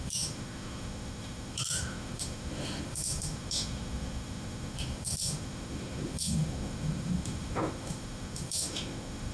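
Knife blade cutting and snapping into a dry, crosshatch-scored bar of Palmolive soap: irregular crisp clicks, some coming in quick pairs.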